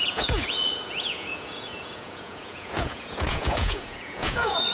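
Sharp hits and swishes of a staged fist-and-kick fight: one near the start, a cluster about three to four seconds in, and another near the end. Birds chirp throughout.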